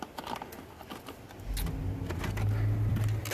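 Scattered light clicks and taps from handling a plastic spray bottle. From about halfway a low rumble of handling or wind noise on the microphone sets in, with a burst of rustling noise near the end.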